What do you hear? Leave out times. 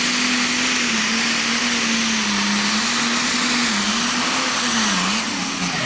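Pro Stock pulling tractor's turbocharged diesel engine working hard under load on a pull.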